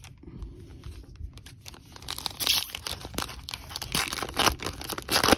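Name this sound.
foil wrapper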